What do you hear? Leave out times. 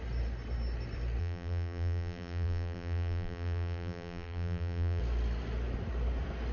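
Diesel engine of a small Komatsu crawler bulldozer running under load as it pushes a pile of sand, a steady low rumble that dips briefly a couple of times.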